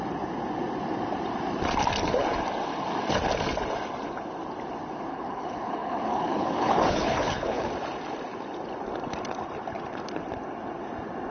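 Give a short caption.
Rough hurricane surf sloshing and gurgling around a camera at water level, with several louder surges as waves wash over it.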